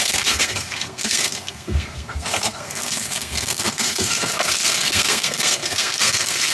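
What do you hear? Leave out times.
Sheets of newspaper rustling and crinkling in irregular spurts as they are unfolded and spread over the floor of a plastic tote.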